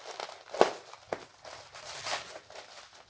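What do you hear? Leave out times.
Scissors snipping through the plastic wrap around a packed ceramic pot.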